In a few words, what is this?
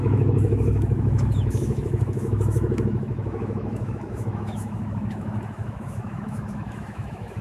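car engine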